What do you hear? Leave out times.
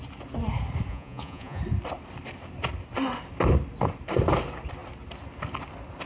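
Irregular knocks and thuds of metal elbow crutches and feet on artificial turf, with sharp thumps of a football being kicked.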